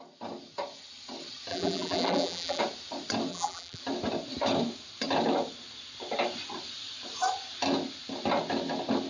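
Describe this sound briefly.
Metal spatula stirring and scraping a thick grated-coconut and jaggery filling around an aluminium kadai, in irregular strokes over a faint steady hiss. The filling is being stirred continuously until it cooks down and binds.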